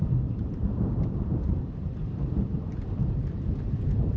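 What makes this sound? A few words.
thunder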